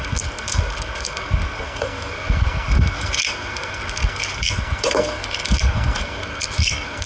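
Hands handling a drill stator and its enamelled copper winding wire: scattered small clicks, taps and rustles of wire and metal, with a few louder ticks partway through.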